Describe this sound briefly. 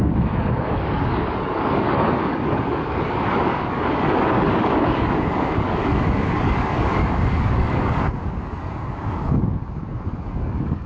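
Jet engines of a Boeing 747-400 freighter on low final approach, a faint steady whine over the noise, half buried under heavy wind rumble on the microphone in gale-force gusts.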